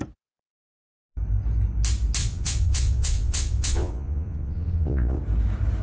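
Push-button spark igniter on a gas cooker clicking about four times a second, seven sharp clicks in all, then stopping.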